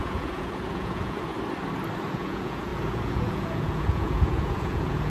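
Steady low background rumble, with one brief thump about four seconds in.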